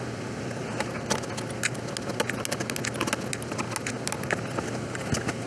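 Flush cutters snipping the excess leads off freshly soldered through-hole resistors on a circuit board: an irregular run of sharp clicks starting about a second in.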